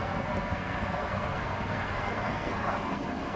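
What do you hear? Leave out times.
A 2019 Ford F250's 6.7-litre Power Stroke V8 turbodiesel running, heard close at an 8-inch exhaust tip.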